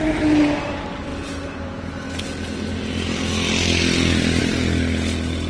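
Road traffic beside the highway: a vehicle engine running with a steady low hum, an engine note dropping in pitch about half a second in, and road noise swelling louder about three and a half to four and a half seconds in as a vehicle passes.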